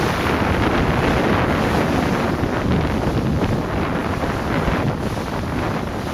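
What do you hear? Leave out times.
Wind buffeting the microphone over the rush of sea and wake along the side of a boat under way, with a low rumble of its engine underneath.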